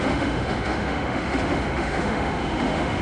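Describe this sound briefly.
ALCo RSD16 diesel-electric locomotive drawing near and passing.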